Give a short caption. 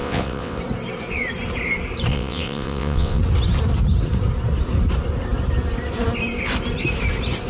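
Honeybees buzzing around open hives, a steady hum.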